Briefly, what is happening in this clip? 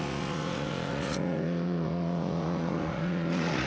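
An engine running steadily at one even speed.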